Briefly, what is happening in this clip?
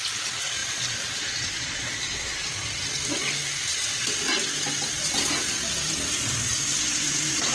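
Hot oil sizzling as food fries, a steady hiss with frequent sharp crackles and pops.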